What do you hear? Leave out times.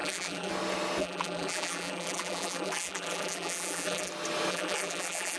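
Truck engine running steadily.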